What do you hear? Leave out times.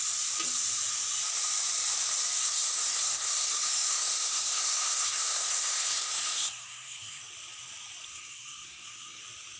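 Scattered clinks and knocks from utensils in a cooking pot.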